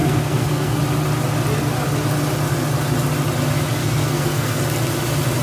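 A paratha frying in oil in a pan, giving a steady sizzle, over a steady low hum from the commercial gas range.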